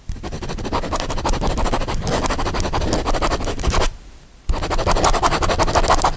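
Marker pen scratching as it writes: a run of about four seconds, a short break, then a second run of about two seconds that cuts off sharply near the end.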